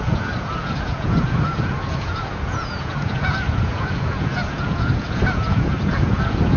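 A flock of birds calling continuously, many short overlapping calls at once, over a low steady rumble.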